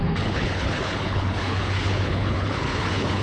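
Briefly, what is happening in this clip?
Yamaha 200 outboard motor running steadily under way, with wind buffeting the microphone and water rushing past the hull.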